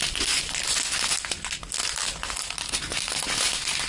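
Small clear plastic zip-lock bags of round diamond-painting drills crinkling as they are handled and shuffled: an irregular run of soft crackles.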